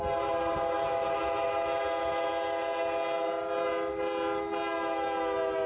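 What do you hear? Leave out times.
CSX freight locomotive's air horn sounding a multi-note chord for a grade crossing: long blasts, a run of short blasts.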